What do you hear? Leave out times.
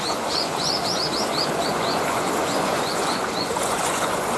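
Steady wash of sea water.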